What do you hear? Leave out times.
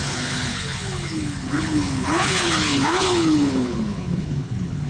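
Motorcycles idling and rolling slowly past in a line, engines running low.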